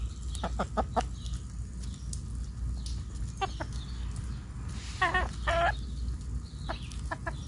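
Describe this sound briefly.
Chickens clucking while they peck corn kernels off a hand-held cob, with many sharp clicks of beaks on the cob.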